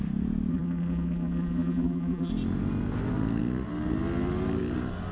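Motorcycle engine running while riding, over a low wind rumble; its pitch climbs from about three seconds in as the bike accelerates.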